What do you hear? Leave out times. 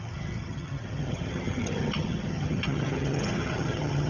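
Scattered metal clicks and taps of a socket wrench being fitted and worked on the timing-belt tensioner bolt of a Mitsubishi 4D56 diesel engine, with the belt being re-tightened.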